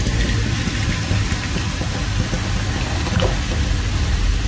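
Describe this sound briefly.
Coca-Cola poured from a plastic bottle into a rice cooker pot over raw chicken pieces: a steady splashing pour with the fizz of the cola foaming in the pot.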